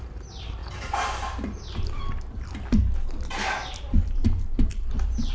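Eating with the hand from a steel plate: fingers squishing rice into fish curry, wet chewing and mouth smacking, with soft knocks against the plate. Two loud noisy slurps come about half a second in and again near three and a half seconds in.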